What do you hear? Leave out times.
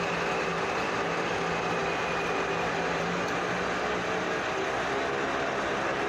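Heavy diesel engines running steadily with a low drone.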